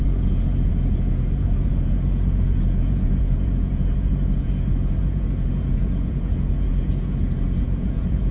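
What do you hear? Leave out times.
Steady low rumble of an idling truck engine.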